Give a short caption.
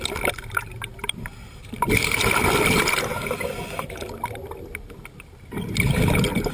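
Scuba diver breathing through a regulator underwater.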